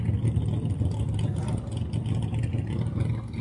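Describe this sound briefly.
Drag car's engine running low and steady as the car rolls away after its burnout.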